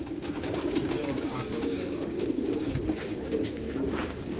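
Many homing pigeons cooing at once, a steady, overlapping low cooing with no pause.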